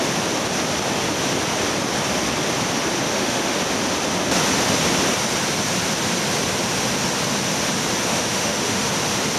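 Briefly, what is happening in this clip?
Floodwater pouring through the open gates of a lake dam and over boulders below it: a steady, loud rush of whitewater at high water.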